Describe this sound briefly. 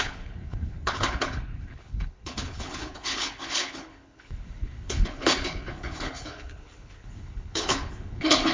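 Metal parts of a portable smokeless fire-pit stove clinking and knocking as they are handled and fitted together: a series of separate, irregular clanks.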